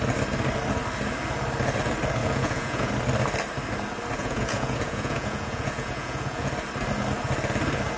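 Electric hand mixer running steadily, its beaters whirring through thick cake batter, with two brief clicks about a second apart near the middle.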